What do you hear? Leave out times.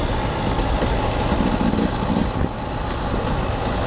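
Two-stroke dirt bike engine running under varying throttle over rough ground.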